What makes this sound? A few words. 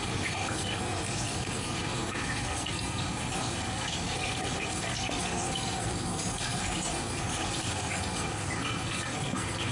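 aquarium water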